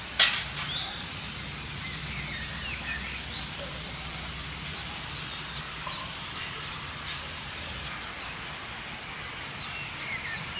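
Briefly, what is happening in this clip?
Countryside background with scattered bird chirps and a steady insect buzz, changing abruptly several times.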